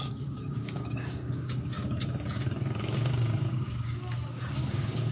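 A vehicle engine running steadily at idle, with scattered short metallic clicks and taps of a wrench working on the clutch cover bolts.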